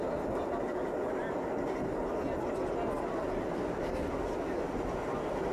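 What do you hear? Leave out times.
R68A subway train running through the tunnel, heard from inside the car as a steady rumble of wheels and motors on the rails.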